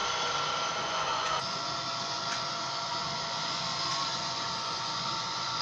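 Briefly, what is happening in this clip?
HO-scale model diesel locomotive's DCC sound decoder playing steady diesel engine sound through its small onboard speaker, together with the model's running noise on the track.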